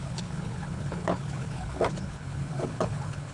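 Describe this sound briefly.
A handful of sharp clicks and taps as the plastic regulator body and a screwdriver are handled on a hard bench.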